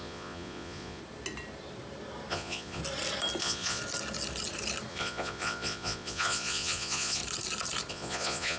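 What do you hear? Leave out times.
Small plastic spoon stirring dry clay mask powder and water into a paste in a glass bowl: quick scraping taps and clinks against the glass.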